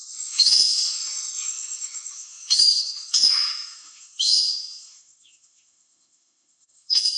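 Collared aracari calling: five sharp, high-pitched squeaky calls spaced a second or more apart.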